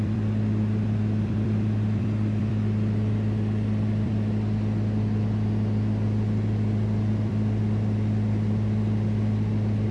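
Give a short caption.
Single-engine propeller plane running steadily in level flight, heard from inside the cabin.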